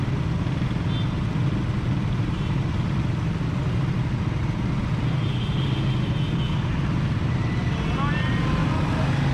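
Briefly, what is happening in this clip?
Motorcycle engines idling in stopped traffic, a steady low hum, with short horn toots from other vehicles now and then.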